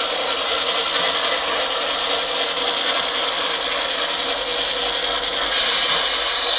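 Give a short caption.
Model diesel locomotives' electric motors and gearboxes whirring steadily as they run forward along the track.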